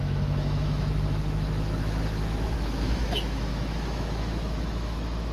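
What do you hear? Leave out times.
Vehicle engine running with road and tyre noise, heard from inside the cab while driving on a rough road. The engine note shifts slightly up and down.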